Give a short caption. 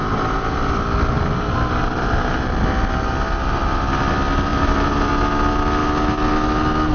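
Yamaha motorcycle riding through city traffic, heard from the rider's seat: steady engine and road noise.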